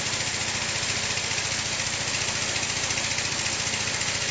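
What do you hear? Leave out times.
Small petrol engine running steadily, driving a high-pressure power sprayer pump, with the continuous hiss of the water jet blasting the slatted floor and drinker lines.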